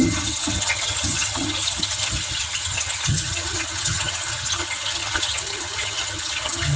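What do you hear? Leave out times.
Banana and potato pieces frying in oil in a small pan, a steady sizzle, while a spatula turns and scrapes them.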